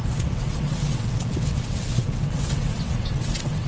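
Interior noise of a 700A-series Tokaido Shinkansen car underway: a steady low rumble with a hiss over it and a few faint rattles.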